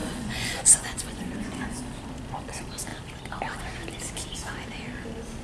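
A few people whispering in low voices, with a brief sharp sound about half a second in.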